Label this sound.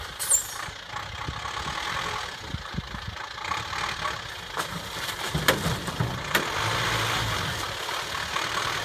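truck engine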